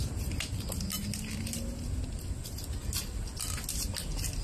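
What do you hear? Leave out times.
Mentos roll wrappers crinkling and clicking as they are torn open by hand, over a steady low rumble, with a few short animal calls in the background.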